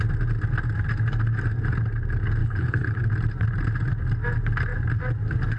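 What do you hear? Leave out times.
Rally car's engine running hard, heard from inside the cabin, with loose gravel ticking against the car.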